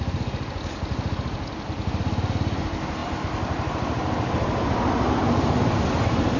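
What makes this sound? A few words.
vehicle engine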